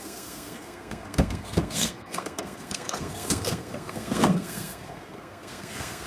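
Handling noise around a cardboard keyboard box: a few soft knocks and scraping, rubbing sounds, the loudest about two-thirds of the way through.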